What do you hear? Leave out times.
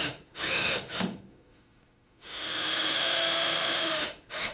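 Cordless drill-driver driving mounting screws through the unit's sheet-metal flange into the wall sleeve.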